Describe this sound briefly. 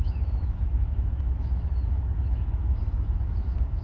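Birds chirping over a steady low rumble.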